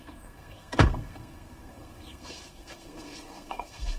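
A wooden door banging shut once about a second in, a sharp knock with a heavy low thud. Near the end comes a softer low thump with faint rustling.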